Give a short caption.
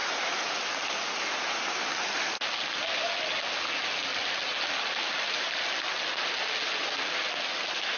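Heavy rain falling onto a flooded street: a steady hiss with scattered sharp ticks of drops.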